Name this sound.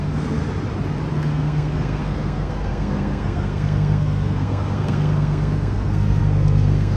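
traffic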